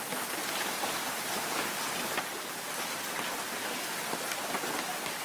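Hail and heavy rain pelting down: a dense, even hiss dotted with many sharp ticks of hailstones striking.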